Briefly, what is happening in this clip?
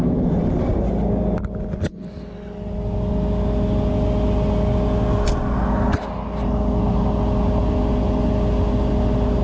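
A tow truck's engine gives a heavy, steady low rumble.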